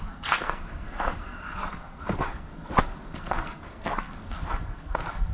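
Footsteps of a hiker walking along a forest trail at a steady pace, about two steps a second.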